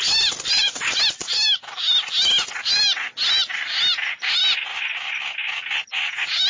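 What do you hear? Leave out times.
Chao chảo bulbul distress calls: a loud, dense stream of rapid, shrill repeated notes with a few brief breaks, played as a lure for trapping birds.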